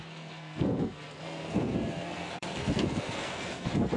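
Citroen C2 rally car's engine running hard with tyre and gravel noise, heard from inside the cabin. The sound swells in surges about once a second and cuts out briefly about two and a half seconds in.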